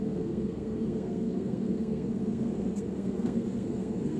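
Steady low cabin rumble of an Airbus A320-family airliner taxiing on the ground, its jet engines at low thrust, heard from inside the cabin. Two faint ticks come about three seconds in.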